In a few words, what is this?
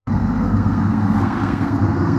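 ambient noise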